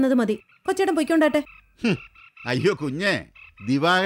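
Frogs croaking in a run of repeated calls, each about half a second long, with gaps between them.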